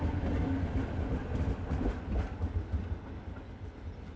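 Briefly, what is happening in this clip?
Departing diesel-hauled passenger train of double-deck coaches rolling past, its wheels clicking over the rail joints.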